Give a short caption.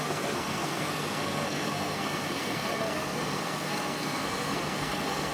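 A machine running steadily: a loud, even drone with a constant hum, unchanging throughout.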